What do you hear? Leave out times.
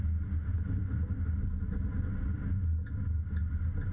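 Volvo FH16 heavy-haulage truck driving at town speed, its engine droning steadily as heard inside the cab.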